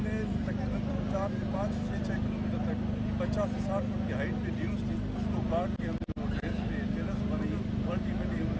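A man's voice speaking indistinctly over a steady low hum and background rumble, with a brief dropout about six seconds in.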